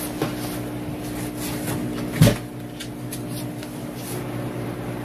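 A single sharp knock about two seconds in, with a couple of light clicks before it, over the steady low hum of the aquarium's submerged filter pump.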